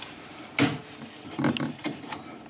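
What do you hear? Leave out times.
Metal clicks and scrapes of parts being handled on a VW Beetle rear drum brake backing plate.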